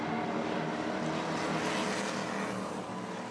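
Several stock car engines running hard on a short oval track, a dense mix of engine notes from the pack, swelling louder in the middle as cars pass close by.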